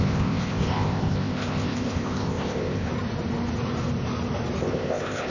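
Double-stack container freight train passing close by: loud, steady noise of its wheels running on the rails.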